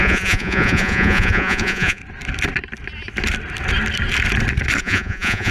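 Plastic sled sliding over snow: a steady scraping hiss with a low rumble and many sharp knocks and rattles as it bumps along, easing off for about a second near the middle.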